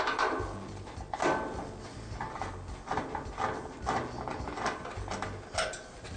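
Screwdriver backing a screw out of a stainless-steel grill control panel while the panel is handled: a string of sharp metallic clicks and scrapes that ring briefly, the loudest about a second in and again about five and a half seconds in.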